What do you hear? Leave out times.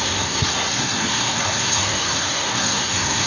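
Banana-batter fritters frying in hot oil in a pan, a steady sizzle.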